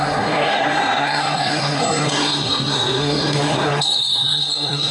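Basketball game sounds on a hardwood gym floor: sneakers squeaking, the ball bouncing and players' voices, echoing in a large hall over a steady low hum. The sound changes abruptly about four seconds in.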